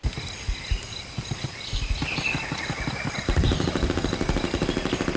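Machine-gun fire: scattered knocks at first, then a rapid, even stream of shots starting about three and a half seconds in and growing louder.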